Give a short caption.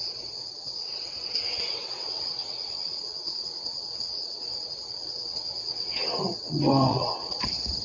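Insects droning in one steady high-pitched tone.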